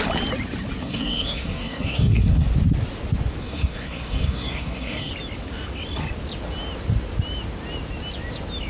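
Rural outdoor ambience: a steady high-pitched insect drone with many short bird chirps scattered over it. A few low thumps come about two to two and a half seconds in.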